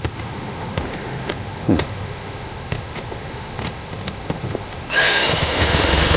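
Cordless screw gun with a square bit backing a screw out of vinyl RV trim: a few light clicks and handling sounds, then the drill runs steadily for about a second and a half near the end. The screw is stiff to turn out.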